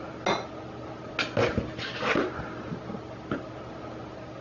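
A metal spoon knocking and scraping against a small ceramic measuring cup and a plastic tub while flour is scooped: about six separate clinks and knocks, the last one sharp, near the end.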